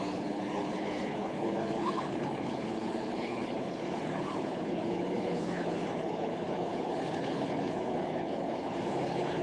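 A pack of dwarf race cars, small stock cars driven by motorcycle engines, running together around a paved oval. Several engine notes overlap at a steady level throughout.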